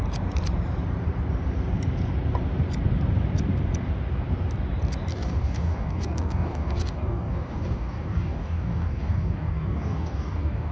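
Steel barber's shears snipping hair over a plastic comb, a scattered series of sharp clicks coming in runs near the start, in the middle and near the end. Under them runs a steady low rumble, louder than the snips.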